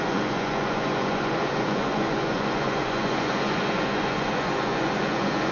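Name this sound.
parked airliner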